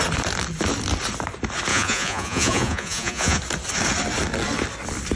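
Sheet of paper rustling and crinkling faintly as it is folded and creased by hand, with scattered brief crackles.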